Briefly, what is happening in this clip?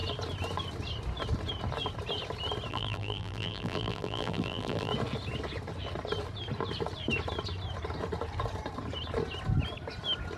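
A group of ducklings peeping nonstop in quick, high chirps while pecking feed in a stainless steel bowl, with beaks and feet tapping and scraping on the metal.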